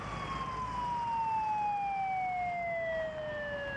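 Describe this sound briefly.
Sirens of several fire engines driving past in a convoy, overlapping: slow rising-and-falling wails, a fast yelp and a two-tone hi-lo pattern.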